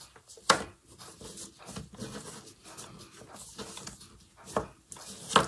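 Close handling of fabric and string as a strip is knotted on: soft rustling and rubbing, with a few sharp clicks as the beads and wooden cotton reels on the string knock together, the loudest about a second in and again near the end.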